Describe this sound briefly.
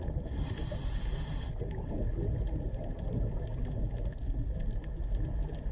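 Underwater noise picked up by a diver's camera.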